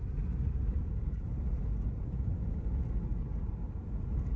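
A car on the move, with a loud low rumble of road and engine noise.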